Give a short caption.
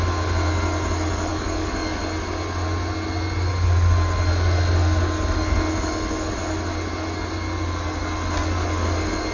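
AirCraft PowerGlide cordless hard floor cleaner running, its twin microfibre pads spinning against ceramic floor tiles with a steady low hum and rumble that swells and eases a little as it is pushed about.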